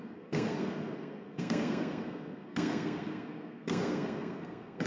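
Mallet blows on a Minuteman III missile's V-band clamp during V-band installation. There are five sharp strikes about a second apart, each ringing out metallically until the next.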